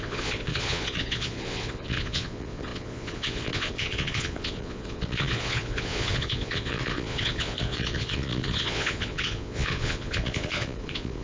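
Typing on a computer keyboard: irregular runs of key clicks, in short bursts with brief pauses between them.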